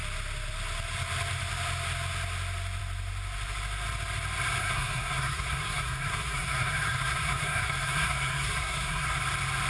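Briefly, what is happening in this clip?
Wittman Tailwind's piston engine and propeller running steadily in flight, with a constant rush of wind over the microphone.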